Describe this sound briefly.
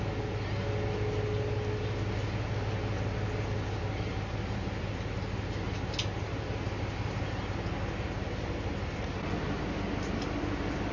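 Steady low engine drone of a large container ship's diesel moving slowly upriver, with faint tones that shift slightly over time.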